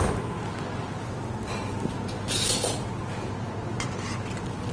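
A stainless combi oven door shut with a single loud thump about a quarter second in, then a metal spoon scraping and clinking twice on a metal baking tray a couple of seconds later, with a few lighter taps near the end. A steady low kitchen hum runs underneath.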